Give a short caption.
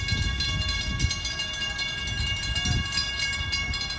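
Railroad grade-crossing warning bell ringing in rapid, even strokes, over low traffic rumble.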